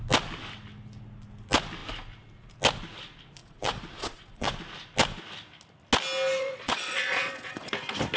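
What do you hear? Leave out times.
CZ Shadow 2 pistol fired in quick pairs and strings of shots.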